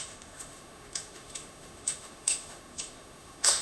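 Tortilla chips crackling and snapping as loaded nachos are picked apart by hand, about half a dozen sharp, irregular clicks, with the loudest crunch near the end as a chip goes to the mouth.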